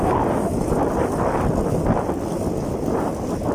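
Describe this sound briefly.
Wind buffeting the microphone of a camera on a moving bicycle, a steady rushing noise.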